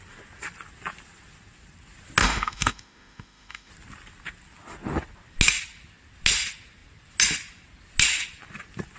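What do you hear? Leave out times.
An axe chopping firewood on a chopping block: about ten sharp blows into the wood at uneven intervals, with smaller knocks between them.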